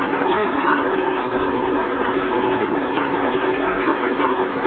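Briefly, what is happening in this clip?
Steady aquarium bubbling and air-pump hum, with faint scattered ticks of bubbles.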